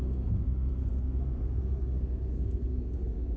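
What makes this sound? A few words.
car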